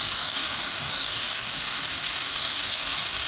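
Chopped tomatoes, onions and fish frying in groundnut oil in a pan: a steady sizzle with fine crackling, stirred with a wooden spoon.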